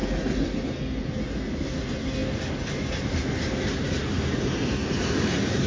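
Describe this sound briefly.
CSX mixed manifest freight cars (boxcars and tank cars) rolling steadily past, steel wheels running on the rails.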